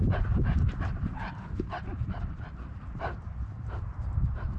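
A dog moving over light snow, heard close up through a camera on its collar: soft, irregular footfalls and breathing.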